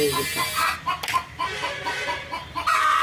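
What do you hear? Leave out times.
Domestic hens clucking: a run of short, evenly spaced clucks.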